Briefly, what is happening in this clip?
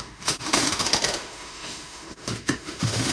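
Foam packing and a clear plastic bag being pulled off a large model-plane fuselage: irregular rustling and crinkling with scattered sharp crackles, in uneven bursts.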